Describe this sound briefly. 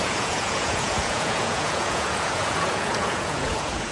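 Shallow woodland stream running over stones: a steady rush of water.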